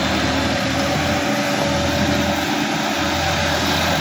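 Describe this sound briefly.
Sonalika tractor's diesel engine running steadily under load while it drives a rotary tiller through a flooded, muddy paddy field.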